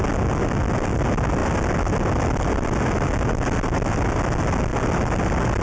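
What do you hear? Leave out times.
Loud, steady wind rush on the microphone of a camera mounted on a motorcycle riding at road speed, drowning out the engine.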